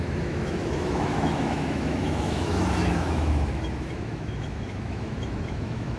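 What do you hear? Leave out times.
Road traffic at a signalled crossing: engines rumbling.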